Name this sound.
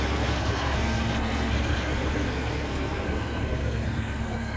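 truck engine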